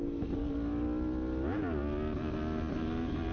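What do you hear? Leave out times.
Yamaha R1's inline-four engine pulling hard under throttle for a wheelie.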